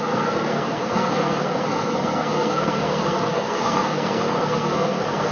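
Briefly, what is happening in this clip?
Diesel engine of a river hire cruiser running steadily at low speed, a constant low hum, as the boat moves past close by.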